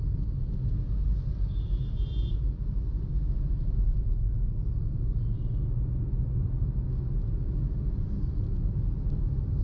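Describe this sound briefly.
Steady low rumble of a moving car's road and wind noise, with a few brief high tones.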